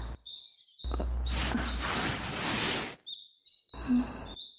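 Small birds chirping in short high calls with a little downward hook, heard in several chunks that stop abruptly. From about a second in, a rushing noise rises under the chirps for about two seconds and cuts off.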